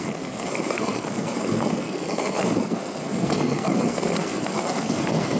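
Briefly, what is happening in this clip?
Skateboard wheels rolling fast over concrete, a loud rolling noise with scattered clicks from bumps and joints.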